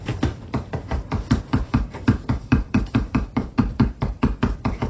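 Marker working rapidly against paper, in quick even strokes of about six a second.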